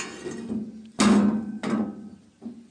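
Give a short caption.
The steel frame and tines of a homemade digging fork clank and knock against a painted steel box top as it is handled. Each knock rings briefly.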